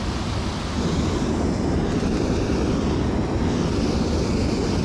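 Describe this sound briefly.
Steady rush of creek water pouring over a small waterfall, with some wind on the microphone.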